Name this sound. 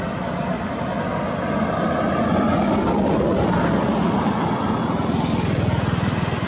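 vehicle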